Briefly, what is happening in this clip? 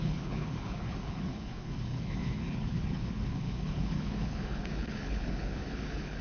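Komatsu PC75UU mini excavator's diesel engine running steadily while it digs.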